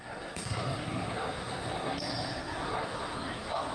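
A ball bouncing once, sharply, on a gym floor about half a second in, echoing through a large hall, over a steady background of voices. A brief high squeak comes midway.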